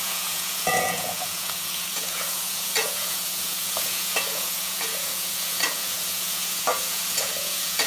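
Spatula stirring chopped sponge gourd into black chickpeas and onion frying in mustard oil in a metal pan. A steady sizzle runs throughout, with sharp scrapes and clinks of the spatula on the pan every second or so.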